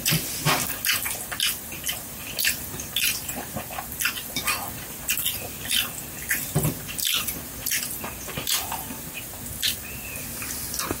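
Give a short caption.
Close-up chewing of soft smoked salmon slices: an irregular run of short, wet mouth clicks, with a few louder bursts.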